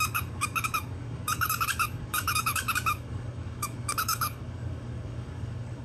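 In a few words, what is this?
squeaky toy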